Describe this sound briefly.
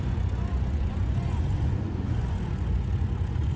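Diesel tractor engines labouring under heavy load, the Massey Ferguson 9500 and New Holland 3032 straining to pull free of deep paddy-field mud.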